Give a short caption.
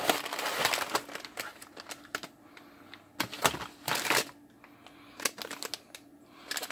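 Thin plastic component bags crinkling and rustling as they are handled.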